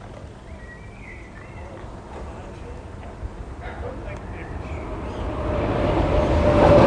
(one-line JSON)
{"title": "essen, train passing - essen, railroad crossing", "description": "train passing, cars start.\nrecorded june 21st, 2008.\nproject: \"hasenbrot - a private sound diary\"", "latitude": "51.44", "longitude": "7.12", "altitude": "86", "timezone": "GMT+1"}